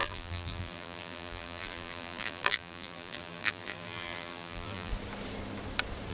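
Several sharp clicks and knocks as a metal telescoping pole is stood up and bungee-corded to a rebar stake. Under them an insect trills steadily as one high, unbroken tone, and a low hum comes in about halfway through.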